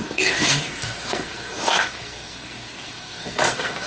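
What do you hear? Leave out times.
Irregular metallic clinks and small knocks of hand tools and metal hardware against an old wooden clock case as screws and nails are worked out of it.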